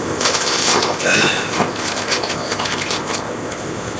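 A run of irregular clicks and knocks with a short squeak about one and a half seconds in, thinning out after the first three seconds, over a faint steady hum.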